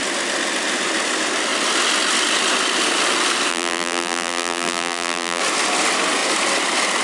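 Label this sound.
aircraft engine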